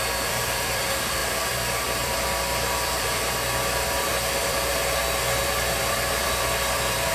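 SuperATV electric winch on a Polaris Ranger, its motor running steadily as it spools cable.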